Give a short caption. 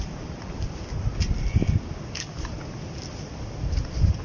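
Outdoor ambience with wind gusting on the microphone in uneven surges.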